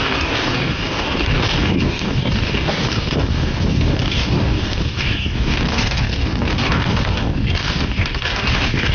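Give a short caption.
Wind buffeting an action camera's microphone as a Trek mountain bike descends a wet gravel and mud trail. Tyres crunch over loose stones, and many quick clicks and knocks come from the bike rattling over the rough ground.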